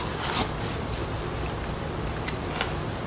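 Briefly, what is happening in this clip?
A person chewing lemon pepper fries.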